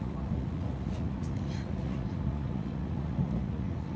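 Interior running noise of a Z 50000 (Francilien) electric multiple unit: a steady low rumble, with a few faint clicks between one and two seconds in.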